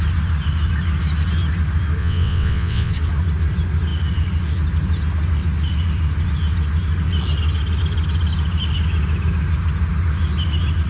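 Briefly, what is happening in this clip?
Red-billed hornbill calling.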